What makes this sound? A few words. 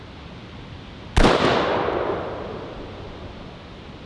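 rifle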